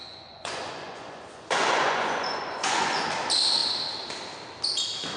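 Badminton rally: rackets striking the shuttlecock, about six sharp smacks roughly a second apart. Each hit rings on in the echo of a large hall, and some carry a short high ring.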